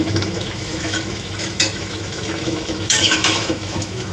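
A spatula stirring and scraping chicken pieces in a metal kadai, over a steady low sizzle of the meat frying in oil. There is a sharp scrape about two seconds in and two more close together a little after three seconds.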